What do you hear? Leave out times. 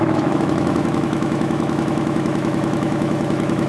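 A series of car engines: a Porsche 718 Cayman GT4 pulling away.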